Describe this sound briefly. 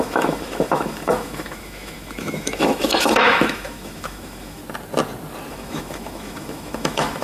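Clicks and knocks of small parts being handled and fitted while the white parallelogram arms and thumb screws of a centre-finding gauge are assembled on its wooden base. A quick run of clicks comes first.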